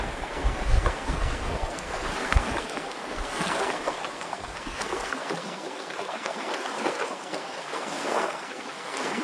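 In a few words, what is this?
lake waves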